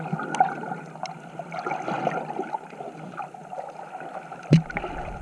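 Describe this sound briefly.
Underwater gurgling and sloshing picked up by an action camera held beneath the surface, with a few sharp clicks.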